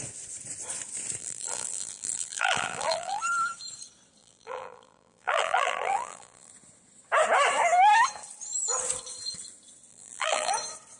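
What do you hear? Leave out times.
A dog barking and yelping in irregular bouts, some calls drawn out with the pitch sliding up and down.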